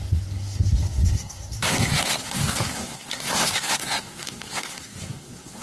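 Crumpled brown paper crinkling and rustling as it is handled around a small wooden wedge, starting about one and a half seconds in, after a few dull handling bumps.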